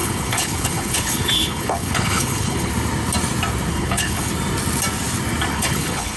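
Long-handled metal spatula scraping and tapping on a large flat iron griddle as a paratha frying in butter is flipped and pressed, with a light sizzle. Under it runs a steady low rumble of road traffic.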